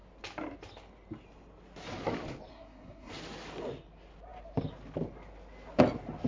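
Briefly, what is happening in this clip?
Scattered knocks and clinks of food preparation at a table: a knife and hands working on a cutting board, dough slices set on a metal baking tray, and a wooden board handled.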